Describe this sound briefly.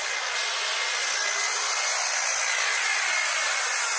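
Titan long-reach hedge trimmer running and cutting a privet hedge: it starts abruptly, runs with a steady whine whose pitch dips and rises as the blades bite into the hedge.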